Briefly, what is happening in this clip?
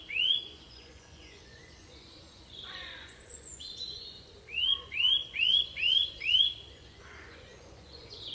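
Wild birds singing and calling, with several voices. One gives runs of three to seven quick, repeated, swooping notes; others add fast, higher trills and scattered chirps between the runs.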